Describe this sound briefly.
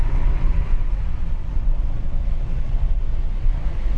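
Inside a BMW's cabin at speed: engine and road noise as a heavy, steady low rumble.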